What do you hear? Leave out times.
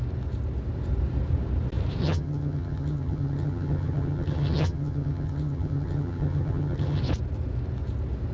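Steady low rumble of road and engine noise heard from inside a moving vehicle.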